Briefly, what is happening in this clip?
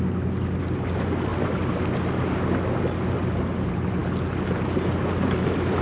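Helicopter destroyer JS Kaga passing close by: a steady low drone of its engines and machinery made of several even hum tones, over a wash of wind and water noise.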